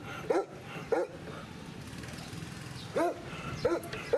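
An old dog barking: a run of short barks about half a second apart, a pause of about two seconds, then another run of three.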